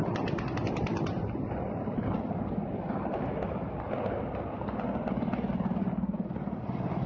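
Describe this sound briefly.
Low-flying military helicopters passing, a steady drone of rotors and turbine engines.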